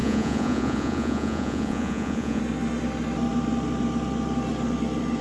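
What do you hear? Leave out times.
An engine starts and runs steadily.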